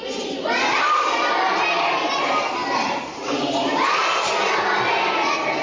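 A group of young children shouting together loudly in unison, in two long stretches, the first starting about a second in and the second near four seconds.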